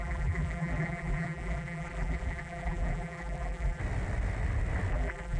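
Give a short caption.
Car driving along, its engine and road noise a steady low rumble heard from inside the cabin.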